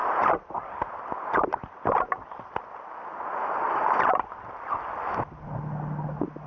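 Underwater water noise: surges of sloshing, gurgling water that swell and fade several times, with sharp crackles at their peaks. A low steady hum joins about five and a half seconds in.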